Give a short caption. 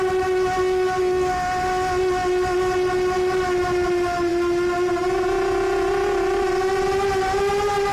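FPV racing quadcopter's brushless motors and propellers in flight, a loud steady whine that wavers slightly in pitch with the throttle, heard from the camera mounted on the quad.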